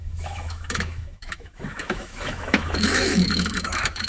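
Fishing reel whirring and ratcheting under load as the angler works a big fish, louder for about a second and a half near the end.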